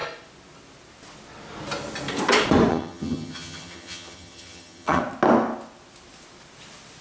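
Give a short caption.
Kitchen handling sounds: a tall cupboard and its pull-out wire pantry rack opened, food packets and tins taken out and set down on a wooden table. Several separate clunks and rattles with rustling between.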